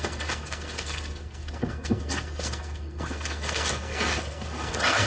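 Boxed gifts being handled: a few light knocks and some rustling, with one sharper, louder knock near the end, over a steady low hum.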